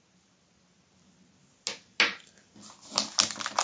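Two light clicks, then a clear plastic bag crinkling as it is handled, starting a little after halfway and growing louder toward the end.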